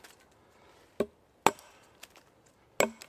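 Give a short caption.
Axe blows chopping a point onto a wooden stake held upright on a stump.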